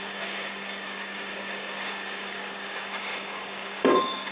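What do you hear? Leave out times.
Dishes and cutlery clinking: a few scattered sharp clinks.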